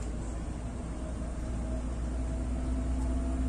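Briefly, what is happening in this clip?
Running noise inside a moving vehicle.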